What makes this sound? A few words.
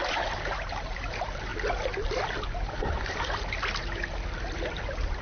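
water lapping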